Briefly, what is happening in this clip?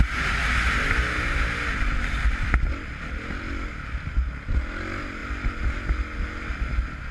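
Honda CRF450 motocross bike's single-cylinder four-stroke engine being ridden hard on a dirt track, revving up and dropping back again and again with throttle and gear changes. Heard from a GoPro in its housing, with a dense low rumble and occasional knocks from the bumps.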